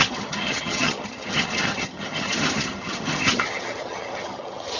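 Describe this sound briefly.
Geared hand drill (eggbeater drill) being cranked, its gears clicking and rattling in bursts as the bit turns.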